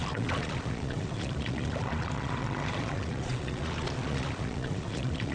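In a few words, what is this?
kayak paddle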